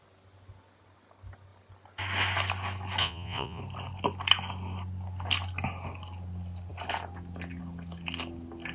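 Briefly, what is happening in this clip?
Close-up chewing and biting of roast chicken, with many sharp wet mouth clicks and smacks.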